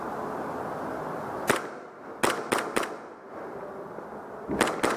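Airsoft guns firing single shots as sharp cracks: one, then three in quick succession, then three more near the end.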